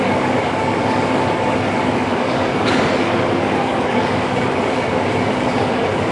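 Universal gear hobbing machine running while cutting a spur gear: a steady mechanical hum with a faint tick about once a second, and one sharp click about two and a half seconds in.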